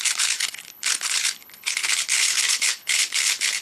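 Cubicle Aolong V2 3x3 speedcube being turned fast by hand: the plastic layers click and clatter in quick runs of turns, with brief pauses between runs.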